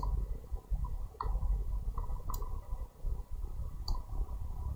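A few faint, sharp clicks of a computer mouse, spaced irregularly about a second apart, over a low rumble.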